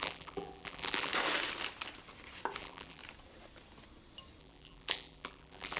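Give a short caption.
Dry panko crumbs rustling as a measuring cup scoops and pours them.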